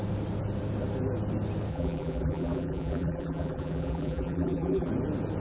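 Steady low hum of a stopped patrol car, picked up by its dash camera microphone, with faint, indistinct voices in the background about two-thirds of the way in.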